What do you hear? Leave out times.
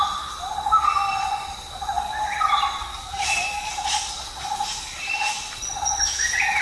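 Several wild birds calling in forest: short whistled notes repeated over and over, overlapping one another, with a steady high tone running behind them.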